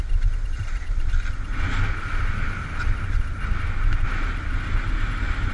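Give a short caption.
Wind buffeting a body-worn action-camera microphone with a steady low rumble, over the hiss of alpine skis sliding and scraping on groomed snow during a downhill run.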